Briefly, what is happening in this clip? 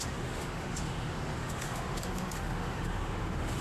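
A child slurping and chewing noodles.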